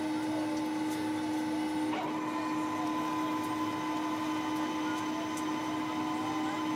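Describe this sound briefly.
Jet engine whine of a Boeing 757-204 heard from inside the cabin, its Rolls-Royce RB211 engines giving steady high tones over a rushing noise.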